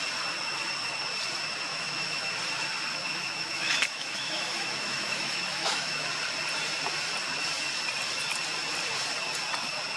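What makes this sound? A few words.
ambient noise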